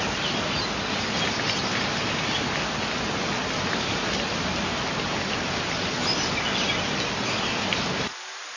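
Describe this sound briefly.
Rain falling steadily, an even hiss.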